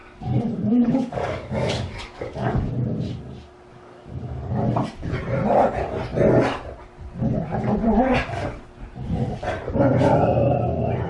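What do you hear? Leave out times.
Siberian huskies growling and vocalizing in rough, irregular bursts as they play-fight.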